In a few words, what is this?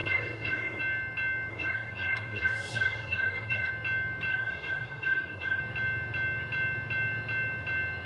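crossing bell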